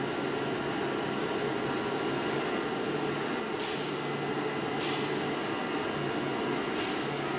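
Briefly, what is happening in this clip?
DCZ70 flatbed oscillating-knife cutting machine running as its cutting head works across a sheet of board.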